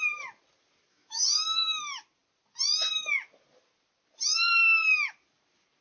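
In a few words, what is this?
kitten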